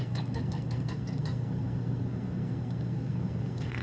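A woman imitating a jackhammer with her voice: a rapid, even 'dak-dak-dak' of about eight a second, which stops about one and a half seconds in. Near the end comes a short paper rustle of a book page turning, over a steady low hum.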